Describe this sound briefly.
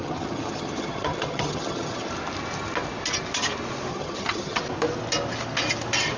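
A metal spatula clicking and scraping against a hot crepe griddle, making scattered sharp clinks in small clusters, over a steady low sizzle.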